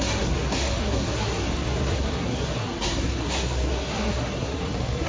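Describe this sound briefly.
Bakery production-line machinery running: a steady mechanical rumble from conveyors and a bread-tray stacking machine, with a faint steady hum on top.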